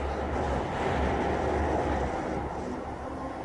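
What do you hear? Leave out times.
Kyoto Municipal Subway 20 series train heard from inside the car while running in the tunnel.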